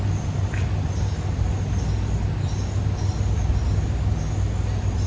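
Steady low rumble of traffic crossing the concrete bridge overhead, with faint high chirping and a short faint tick about a second in.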